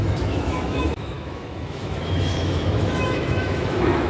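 Busy shopping-mall ambience: indistinct crowd chatter over a steady low rumble. The sound drops a little just over a second in.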